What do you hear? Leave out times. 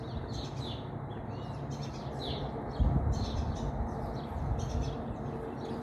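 Many small birds chirping at a seed feeder, quick overlapping chirps over steady background noise.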